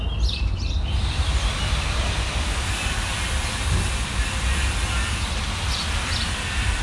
Maribor, Obrezna ulica - metalworkers
sound of a metal workshp at Obrezna ulica, hum of the city above river Drava.
(SD702 DPA4060)